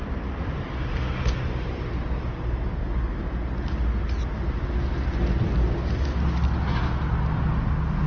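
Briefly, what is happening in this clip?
Steady road-traffic rumble.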